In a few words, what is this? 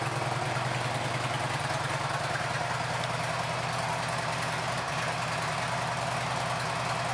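motorcycle engine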